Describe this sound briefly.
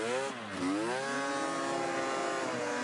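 1996 Polaris XCR snowmobile's three-cylinder two-stroke engine revving hard under throttle.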